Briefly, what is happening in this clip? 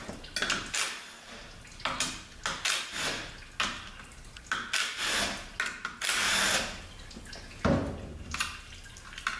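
Metal tools working on a disassembled automatic transmission's oil filter and its bolts: a run of sharp metallic clicks and knocks.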